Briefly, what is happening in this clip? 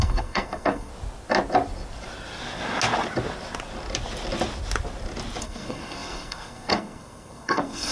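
Hand screwdriver driving screws into a RAM mount ball base on an aluminum jon boat deck: scattered metal clicks and scrapes.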